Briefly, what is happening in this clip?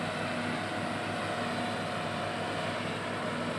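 Claas Jaguar self-propelled forage harvester running under load as it chops maize for silage, with the tractors pulling the trailers alongside: a steady, loud mechanical drone with constant hum tones.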